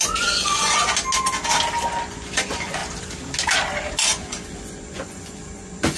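A metal ladle stirring in a large aluminium wok of coconut-milk curry sauce, scraping and knocking against the pan in a handful of sharp, ringing metal clinks.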